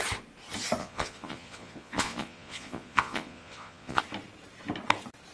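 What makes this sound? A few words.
dough kneading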